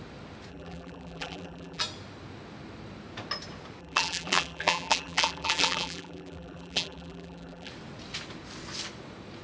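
Metal utensils clinking and clanking on a roti stall's pan, with scattered single knocks and a quick run of ringing strikes about halfway through.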